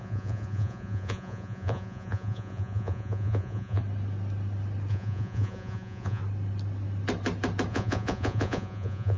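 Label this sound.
wooden spoon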